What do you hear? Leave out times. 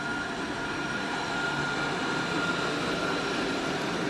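An Alstom Citadis tram rolling along its rails and passing close by, its electric drive giving a steady whine over the rumble of the wheels.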